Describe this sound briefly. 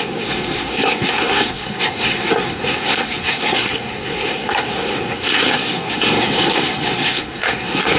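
Packaging being handled as a model locomotive is unpacked: irregular rustling and crinkling with scattered sharp clicks and light knocks.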